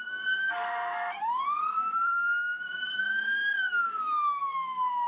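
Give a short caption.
Emergency vehicle sirens in succession.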